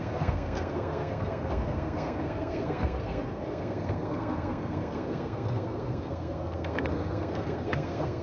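Steady wash of choppy water against the hull of a small boat drifting in a swell. A few light clicks come near the end.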